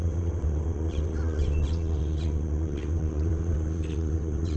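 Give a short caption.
A steady mechanical hum holding several fixed tones, with short scattered bird calls over it.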